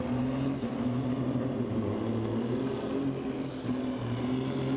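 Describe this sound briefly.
Ford TW-25 tractor's turbocharged six-cylinder diesel engine running hard under full load, pulling a tractor-pulling sled, a loud steady drone whose pitch wavers only slightly.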